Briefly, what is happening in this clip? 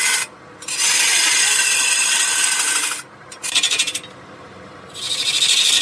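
Turning tool cutting a large wooden log spinning on a lathe, throwing off heavy shavings.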